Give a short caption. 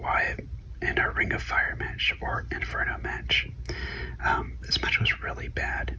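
Whispered speech throughout, close to the microphone, over a faint steady low hum.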